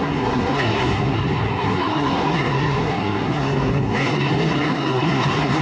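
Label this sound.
train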